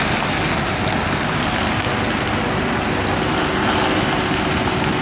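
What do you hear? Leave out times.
Steady rush of wind and water from a RIB under way, with a faint steady tone from its Mercury F30 four-stroke outboard running.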